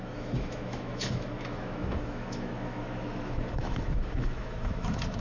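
Scattered light clicks and knocks from handling meter leads and wiring inside a sheet-metal air handler cabinet, over a steady low electrical hum.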